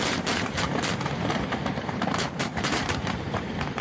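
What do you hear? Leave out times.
Fireworks display at its height.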